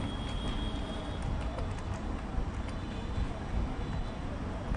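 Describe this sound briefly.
Steady low background rumble with a few faint, separate clicks of a computer keyboard and mouse as text is typed and edited.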